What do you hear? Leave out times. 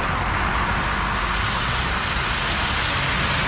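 Cars driving along a rain-flooded road, their tyres hissing through standing water.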